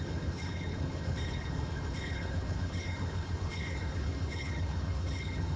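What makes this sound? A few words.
locomotive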